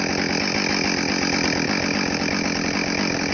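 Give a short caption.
Two-stroke Husqvarna chainsaw engine idling steadily.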